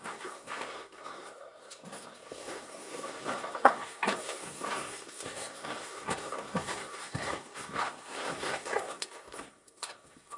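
Scuffing and scraping of a person crawling over rock and loose stones through a low cave passage: irregular rustles and scrapes of clothing, hands and knees on stone, busiest in the middle and dying down near the end.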